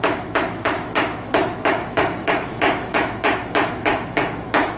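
Chalk tapping on a chalkboard in quick, even strokes, about three a second, as letters are written one after another into the cells of a grid.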